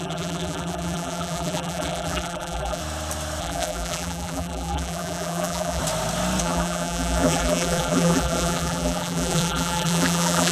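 Engine of a Suzuki off-road trial 4x4 working under load as it crawls up a rutted, muddy gully, holding steady revs and then revving up twice in the second half, getting louder as it comes closer.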